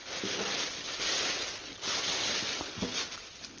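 Thin single-use plastic bag rustling and crinkling as hands pull it open and handle it. The sound comes in soft, uneven bursts and fades away near the end.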